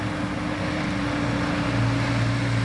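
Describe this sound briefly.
SUV engine running at low, steady revs while the vehicle crawls along an off-road track.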